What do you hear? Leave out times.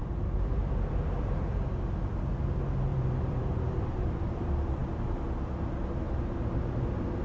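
Fire engine's engine running steadily with its pump engaged: a low, even rumble with a faint wavering hum.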